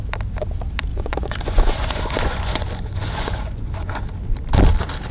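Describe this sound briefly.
Close handling noise: hands and a freshly caught ide rustling and clicking against the camera microphone.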